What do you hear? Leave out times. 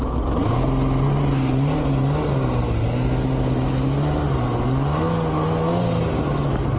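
Polaris 850 Patriot two-stroke snowmobile engine running at a steady cruising speed.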